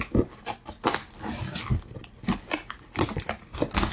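A cardboard box being opened and its packed contents handled: irregular rustling and crinkling with quick clicks and knocks of cardboard and wrapping.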